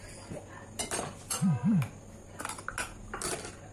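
Kitchenware being handled on a counter: a few separate light clinks and knocks of dishes and lids, about a second in, near the middle and again near the end.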